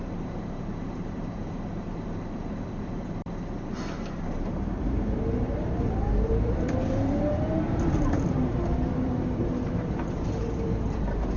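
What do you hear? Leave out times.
Mercedes O405N city bus's diesel engine idling at a stop, heard from the driver's cab.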